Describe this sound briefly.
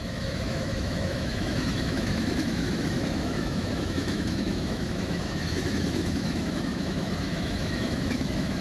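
Freight train of hopper and tank cars rolling past close by: a steady rumble and clatter of steel wheels on the rails.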